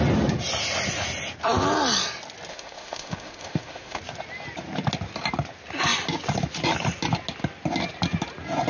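A person blowing hard into a wood fire with a rushing breath for about two seconds. Then comes a short, loud wavering call like a whinny, followed by a run of clicks and taps from a metal ladle stirring and knocking in a metal pot over the fire.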